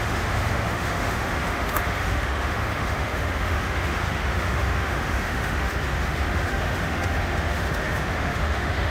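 Steady low rumble of road traffic, continuous and without clear individual events.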